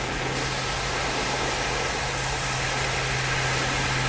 Emperor Fountain ... Chatsworth House ... gravity fed fountain ... the column moves even under the slightest breeze so the plume falls on rocks at the base or open water ... or both ... lavalier mics clipped to sandwich box ... voices and background noises ...
Bakewell, UK, November 2016